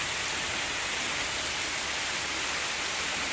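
Heavy rain pouring steadily, an even, unbroken hiss of rain on water, leaves and wet ground.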